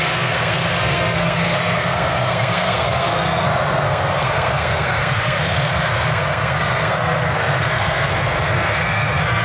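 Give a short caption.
Airbus A319-112's CFM56-5B turbofan engines spooling up to takeoff thrust.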